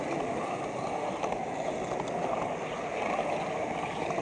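Steady rolling rumble of a model railway flatcar carrying a camera along the track, heard up close, with a few faint clicks.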